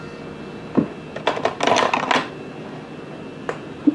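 Light clicks and rattles of small objects being handled: one click about a second in, a quick flurry of clicks around two seconds, and a last click near the end.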